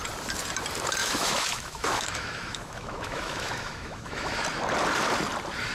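Legs wading through soupy shallow marsh water, swishing and splashing in surges about a second apart with each stride, loudest about five seconds in.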